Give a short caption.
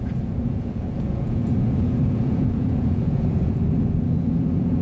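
Honda car driving on a snow-covered road, heard from inside the cabin.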